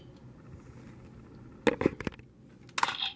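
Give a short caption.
Handling noise from a plastic toy and the camera.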